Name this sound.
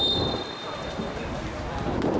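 whistle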